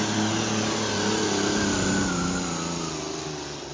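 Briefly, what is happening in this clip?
Turbocharged diesel pulling tractor's engine running flat out as it drags a weight-transfer sled down the track, holding a steady high pitch.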